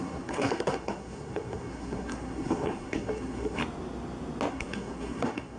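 Plastic refrigerator door handle clicking and knocking against the door as it is worked onto its mounting screws. There is a quick run of clicks about half a second in, light scattered ticks, then three sharp clicks near the end.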